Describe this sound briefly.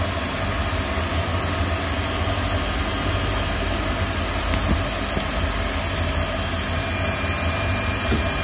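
Steady hum and hiss of a micro-drill sharpening machine running, its grinding wheel spinning, with a few faint clicks.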